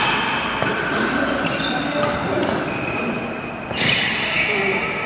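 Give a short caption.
Badminton doubles rally: repeated sharp racket-on-shuttlecock hits at an irregular pace, with court-shoe squeaks on the floor and voices in the hall.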